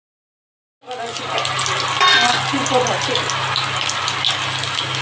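Rajma vadas deep-frying in hot oil in a kadai: steady sizzling with scattered pops and crackles, starting about a second in, over a steady low hum. A sharp ringing clink about two seconds in is the loudest moment.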